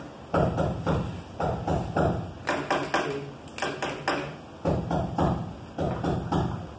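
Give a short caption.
Hand claps and taps by a few people, a steady run of sharp strokes grouped in a rhythm.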